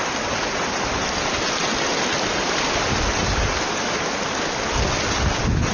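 River water rushing over shallow riffles around a kayak, a steady hiss. In the last second or so, wind gusts buffet the microphone in low, uneven rumbles.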